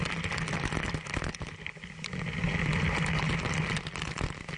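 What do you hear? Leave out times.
Waterfall water pouring down onto a GoPro camera: a loud, dense, continuous rush with constant spatter and drumming on the camera.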